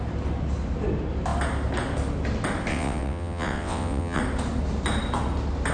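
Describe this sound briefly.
Table tennis rally.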